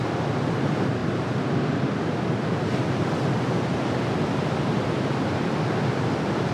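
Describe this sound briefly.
Ocean surf: a steady wash of breaking waves.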